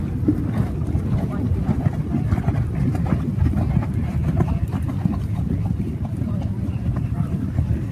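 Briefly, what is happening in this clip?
Hoofbeats of a grey dressage horse moving on sand arena footing: a run of dull, irregular thuds.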